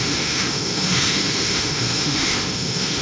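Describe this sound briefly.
Shrimp and broccoli sizzling in hot oil in a pan as they are stir-fried.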